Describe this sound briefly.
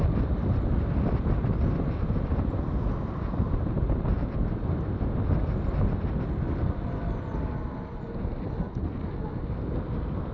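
Steady wind rushing over the microphone of a camera carried on a moving mountain bike, with road traffic running alongside.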